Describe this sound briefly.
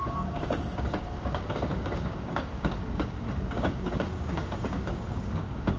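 Keikyu 600 series four-car electric train pulling slowly out of the depot, its wheels clicking over rail joints over a steady rumble.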